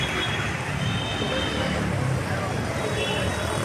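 Steady street traffic noise: engines and tyres of passing vehicles on a busy road, with voices in the background.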